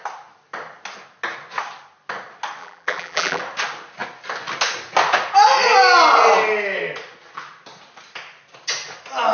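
Table tennis rally: the ball clicks off paddles and table in a quick, fairly even run of sharp ticks. About halfway through, a long shout falling in pitch rises over the play, and another voice comes near the end.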